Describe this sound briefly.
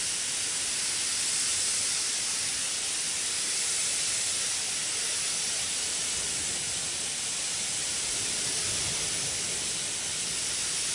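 Gravity-feed airbrush spraying Indian ink: a steady hiss of compressed air from the nozzle, swelling and easing slightly.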